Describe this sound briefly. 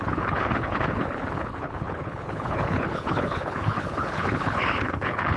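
Sea surf washing up and running back on a sandy beach, with wind buffeting the microphone.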